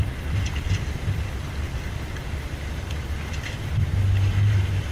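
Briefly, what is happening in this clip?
Water rushing along the hull of a C&C Mirage 24 sailboat under sail, with wind buffeting the microphone in a low, uneven rumble and a few scattered light ticks.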